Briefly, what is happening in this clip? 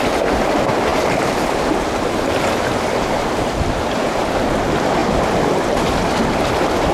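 Sea waves washing against shoreline rocks, a steady rushing with wind on the microphone. A few small clicks come through now and then.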